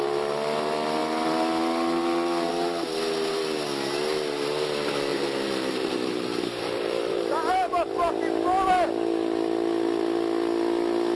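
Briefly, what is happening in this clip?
Small motorcycle engine running under way.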